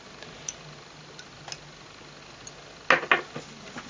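Two sharp clicks in quick succession about three seconds in, over quiet room tone with a few faint ticks.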